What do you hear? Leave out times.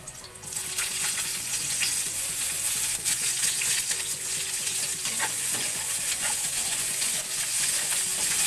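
Sliced onion and garlic sizzling in hot oil in a metal wok.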